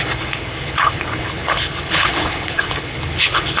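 Thin pages of a Hobonichi Cousin planner being leafed through by hand: a handful of faint, short paper rustles and flicks.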